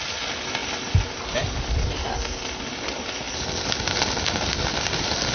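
Tomahawk steak sizzling on a wire grate over a charcoal chimney, fat dripping into the coals and flaring, a steady hiss with scattered crackles. A low thump comes about a second in.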